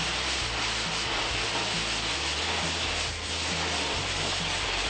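Cutting torch hissing steadily as it cuts through 3/16-inch steel plate.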